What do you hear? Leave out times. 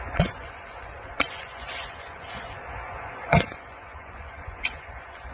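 A blade chopping into dry branches.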